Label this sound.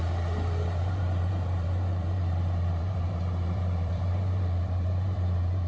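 bulldozer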